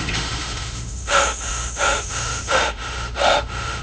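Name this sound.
voice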